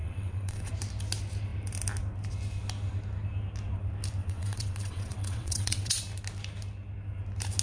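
Clear plastic protective film being peeled off a rugged phone, crinkling and crackling irregularly, with the most crackle about five and a half seconds in and again near the end, over a steady low hum.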